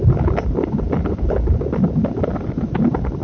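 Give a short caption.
Steady ambient noise track played as a sleep sound: a dense low rumble with a constant fine crackle over it, holding an even level throughout.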